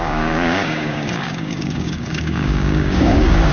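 Motocross bike engine revving up and down as the rider works the throttle through a corner, with the deep, low sound getting louder in the last second or so.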